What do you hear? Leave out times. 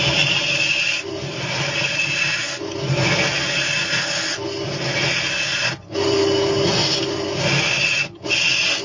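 Bowl gouge cutting the face of a spinning bird cherry blank on a wood lathe: a continuous rough scraping of shavings being peeled off, with a few brief sudden breaks.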